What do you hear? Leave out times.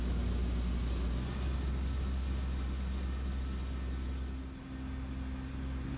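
Kubota B2601 compact tractor's three-cylinder diesel engine running steadily under load while plowing snow.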